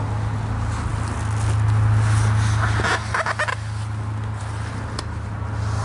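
A paper towel rubs and rustles against the metal timing cover as the crank seal bore is wiped, with a rougher scratchy stretch about halfway through. Under it runs a steady low hum.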